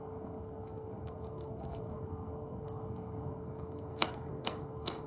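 Hand-held lighter being struck repeatedly without yet lighting: four sharp clicks about half a second apart, starting about two-thirds of the way in, over a faint steady hum.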